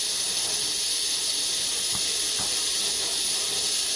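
Steady hiss of a kitchen tap running into the sink during dishwashing, with two faint clicks a little past the middle.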